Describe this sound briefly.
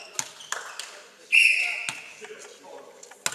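Volleyball rally in a sports hall: a string of sharp impacts from the ball being struck and landing, mixed with players' shouted calls.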